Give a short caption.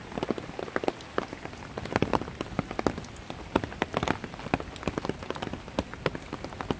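Heavy rain falling on forest leaves, a steady hiss dense with the sharp strikes of individual close drops.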